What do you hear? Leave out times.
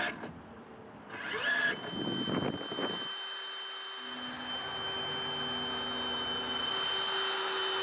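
Cordless drill/driver driving screws into cedar deck rails.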